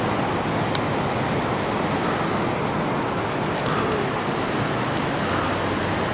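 Steady road noise of a moving vehicle, an even rushing hiss with a faint low hum underneath.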